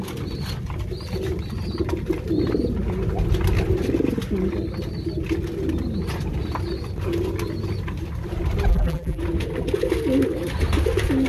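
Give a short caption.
A flock of racing pigeons cooing over one another, many low rolling coos overlapping throughout.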